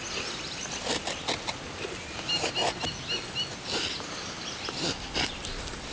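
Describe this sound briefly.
Carbon-steel blade of an LT Wright Native Survival Knife shaving curls off a dry stick to make a feather stick: irregular short, crisp scraping strokes, sometimes two or three in quick succession. An insect trills briefly several times behind it.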